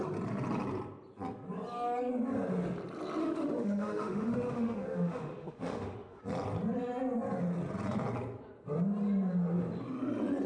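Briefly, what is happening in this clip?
White lion roaring loudly, a run of deep roars whose pitch swells and falls, with brief breaks between bouts.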